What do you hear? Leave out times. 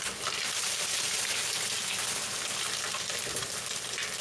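Three eggs frying in a skillet: a steady sizzle with frequent small crackles and pops of spitting fat.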